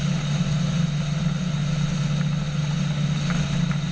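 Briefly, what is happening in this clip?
Engine and pusher propeller of a Polaris flying boat, a microlight trike with an inflatable hull, droning steadily in flight, its pitch shifting slightly a couple of times.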